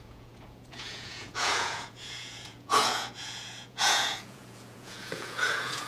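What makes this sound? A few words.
breathing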